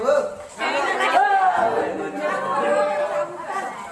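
Overlapping chatter of students' voices in a large, echoing classroom, dipping briefly about a second in.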